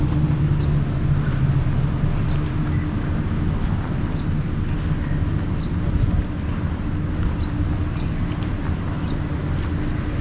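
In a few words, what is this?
ambient hum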